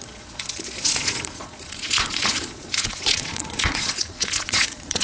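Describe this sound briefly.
Wooden spoon mixing sticky rice with a fried egg and sesame oil in a ceramic bowl, close-miked: a steady run of wet clicks and crackles, with a few sharper clacks.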